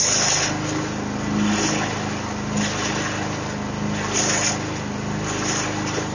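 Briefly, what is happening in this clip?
Bearcat SC-3206 chipper shredder running on its 18 hp Duramax engine while branches are fed in.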